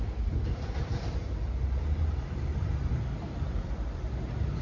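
Low, steady rumble of a thunderstorm.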